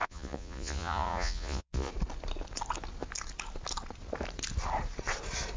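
Close-miked biting and chewing of soft chocolate cake: moist, irregular mouth sounds and small clicks, with a momentary gap about one and a half seconds in.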